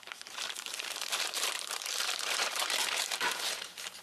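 Clear plastic bag of a torque arrestor kit crinkling as it is handled and opened, with a sharp click about three and a half seconds in.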